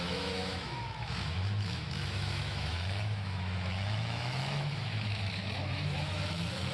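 Engines of small pickup trucks revving and running hard in a demolition derby, their pitch rising and falling.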